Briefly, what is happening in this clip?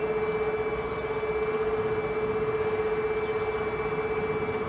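CREE MH 108 brushless electric outboard motor running at steady speed with a steady whine, over the rush of water and wind.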